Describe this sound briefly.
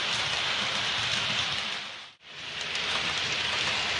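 Running noise of an OO gauge Hornby HST model train: a steady whirr of the motor and rattle of wheels on the track, with no engine sound fitted.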